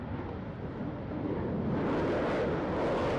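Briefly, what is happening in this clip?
F-35C fighter jet's single F135 afterburning turbofan, very loud jet noise with the afterburner lit as it turns and passes.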